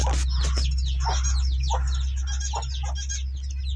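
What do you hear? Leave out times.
Chickens clucking, mixed with many short, high, falling chirps that keep up throughout.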